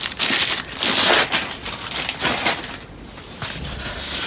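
Clear plastic bag crinkling as a rolled diamond-painting canvas is slid out of it: three loud rustles in the first second and a half, then softer rustling that dies away.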